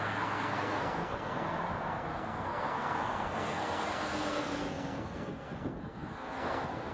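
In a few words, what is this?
passing cars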